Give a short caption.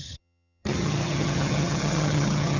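Steady drone of motor vehicle engines running.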